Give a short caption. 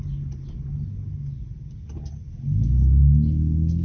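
Muffler-deleted Honda Accord V6 exhaust.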